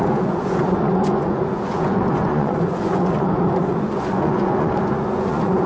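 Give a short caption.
Electric Mercedes-Benz SLS AMG E-Cell, driven by four electric motor units, under way: a steady hum mixed with tyre and road noise.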